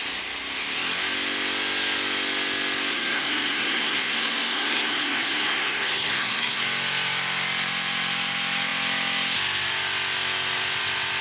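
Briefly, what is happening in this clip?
Corded electric drill boring into a plastered wall, running at full speed in long stretches.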